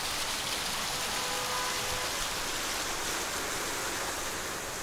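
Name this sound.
water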